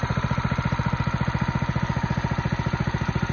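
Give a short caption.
Small engine-driven water pump running steadily, pulling pond water through the skimmer and hose.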